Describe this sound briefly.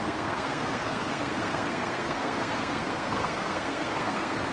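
Small woodland waterfall cascading over rocks into a creek: water running and splashing at a steady level, with no other sound standing out.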